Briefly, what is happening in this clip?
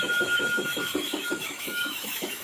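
Metal lathe turning a steel bevel pinion blank.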